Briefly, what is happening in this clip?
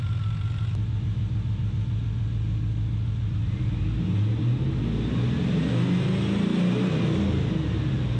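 Chevrolet Silverado pickup's engine idling steadily.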